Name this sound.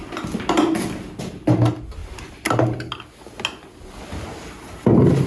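glass jars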